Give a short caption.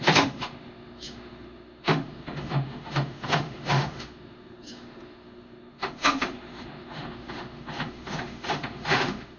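Irregular clicks, taps and knocks of hands working inside a desktop PC's sheet-metal case: a screwdriver backing out the motherboard screws, with loose screws and a plastic power connector rattling against the chassis.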